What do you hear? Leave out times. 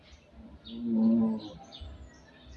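Small birds chirping over and over, short high chirps.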